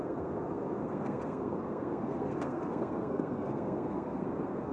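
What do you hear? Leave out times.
Steady rush of water pouring through a flooded dam, an even, unbroken roar of fast current.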